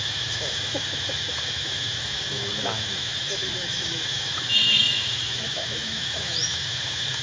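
Steady, high-pitched chorus of insects droning without a break, with one brief louder pitched call about five seconds in.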